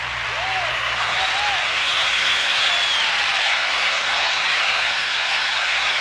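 Audience applauding and cheering, with scattered shouted voices over the steady clapping.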